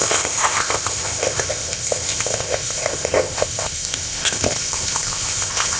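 Close handling noise from a plastic backpack water tank and its nylon strap being fitted and adjusted: scattered light clicks and rustles, with a brief louder rustle near the end.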